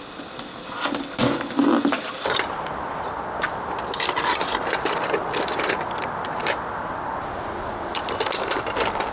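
Clicks and knocks of crab shell being handled and cut with a knife while cleaning crabs, with a sharp knock about one and a half seconds in. A steady hiss stops suddenly about two and a half seconds in.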